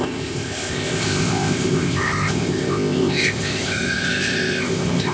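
Jet ski engine running steadily at low speed, its drone holding one even pitch for about five seconds before easing off near the end. Faint voices are heard over it.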